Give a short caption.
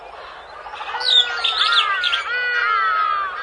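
Many birds chirping at once.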